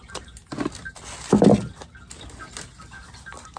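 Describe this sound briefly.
Paper wrapping rustling and crinkling as a packaged plant is unwrapped by hand.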